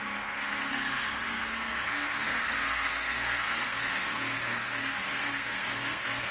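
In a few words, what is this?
electric polisher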